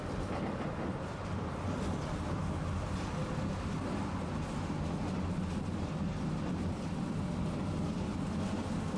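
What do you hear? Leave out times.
Tram running along the rails.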